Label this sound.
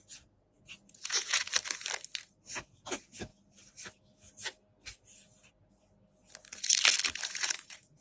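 card pack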